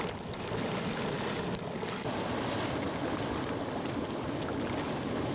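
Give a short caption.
Steady rushing noise of hot-spring water flowing and bubbling, mixed with wind on the microphone.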